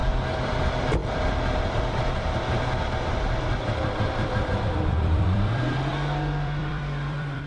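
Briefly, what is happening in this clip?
A classic car's engine revving and pulling away, its pitch rising in steps as it accelerates through the gears.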